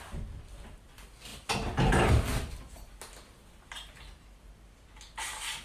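Bar clamp being handled and fitted against the wooden boards: a rough burst of knocking and scraping about two seconds in, a few light clicks, and a shorter scrape near the end.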